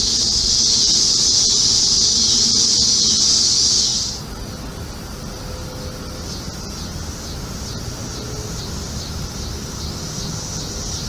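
Insects singing in a summer garden: a loud, steady high-pitched buzzing drone that cuts off suddenly about three and a half seconds in, followed by a quieter high chorus of rapid, even pulsing chirps.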